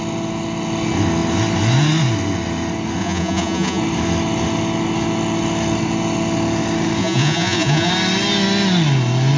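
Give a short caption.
Chainsaw cutting at the base of a tree trunk, its engine revving up and dropping back again and again, over the steady running of a heavy loader's engine close by.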